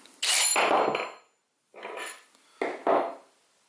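Steel pocket-hole drill bits and tools handled on a wooden workbench while the small bit is swapped for the larger HD bit: a clattering rattle with a metallic ring about half a second in, then two shorter knocks around two and three seconds in.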